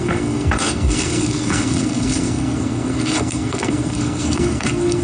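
A cardboard shipping box and its contents being handled and opened: scattered sharp clicks and taps, the loudest near the end.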